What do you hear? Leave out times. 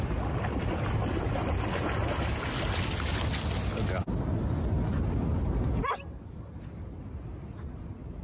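Wind and river noise, with a hiss of flying spray as a wet Rough Collie shakes water from its coat.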